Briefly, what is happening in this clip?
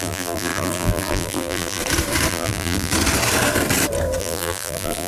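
Box cutter slicing through packing tape on a cardboard box: a dense run of scratching, crackling tape and scraping cardboard.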